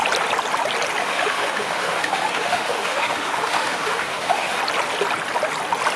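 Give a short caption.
A shallow, fast stream of water running over rocks: a steady splashing babble with small, quick splashes throughout.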